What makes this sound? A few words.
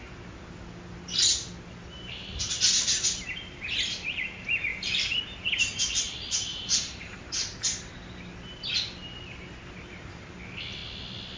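budgerigar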